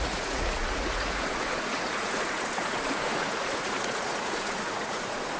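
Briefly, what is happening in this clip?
Shallow rocky creek rushing over boulders in pocket water: a steady hiss of moving water.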